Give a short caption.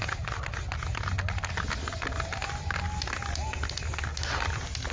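Aerosol spray paint can hissing as it sprays, with a few short breaks.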